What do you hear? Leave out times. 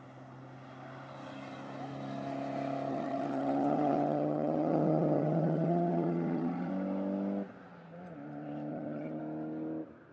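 A car on a race track accelerating past, its engine note climbing and getting louder.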